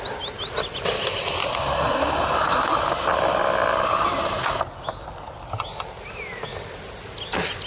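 Birds singing in short falling chirps, with one sharp shot from a Silverback SRS spring-powered bolt-action airsoft sniper rifle about seven and a half seconds in.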